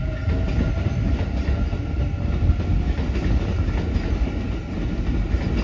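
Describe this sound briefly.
Electric train running past close by over the tracks and points, with steady rumbling and clatter of wheels on rails.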